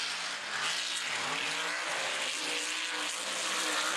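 Mega truck's race engine revving hard at full throttle. Its pitch drops and climbs again several times as the throttle comes off and goes back on.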